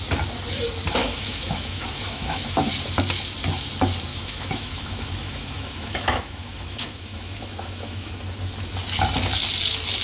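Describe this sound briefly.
Minced garlic sizzling in hot oil in a frying pan, stirred with a spatula that scrapes and knocks against the pan.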